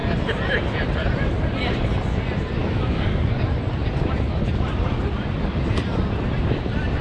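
Distant voices of young players and coaches calling out across the field, over a steady low rumble.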